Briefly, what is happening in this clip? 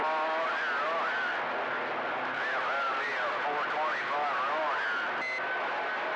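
CB radio receiver on channel 28 (27.285 MHz) picking up long-distance skip: distant voices, garbled and unintelligible in a steady hiss of static, with steady whistling tones that come and go over them.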